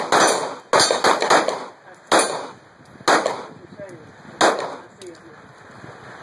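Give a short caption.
Handgun fire from several shooters: about ten sharp pistol shots in an irregular string, some in quick succession.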